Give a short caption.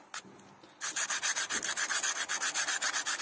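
Corroded battery cable clamps being scrubbed clean with a small hand tool.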